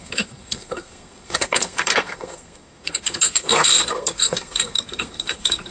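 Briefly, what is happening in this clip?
Metal parts of a lathe milling slide and its bracket plate clinking, scraping and rattling as they are handled and fitted, in several short bursts with scattered clicks between.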